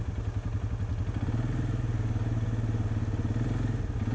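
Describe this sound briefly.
Textron Alterra 500 ATV engine idling steadily while stuck in a mud hole.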